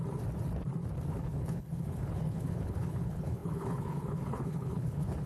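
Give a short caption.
DN-class iceboat sailing at speed: a steady low rumble of its steel runners on the ice, mixed with rushing wind.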